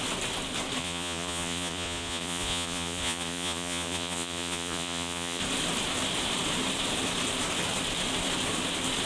Soundscapes > Indoors
lluvia en el patio
Sonido de la lluvia cayendo sobre un patio techado. Grabado con Tascam DR-05X / Sound of rain falling on a covered patio, recorded with Tascam DR-05X